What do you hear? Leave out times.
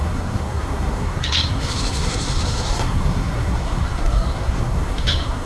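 Eurasian tree sparrows chirping.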